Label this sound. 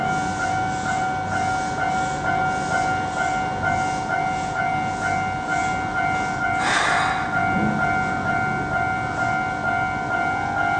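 train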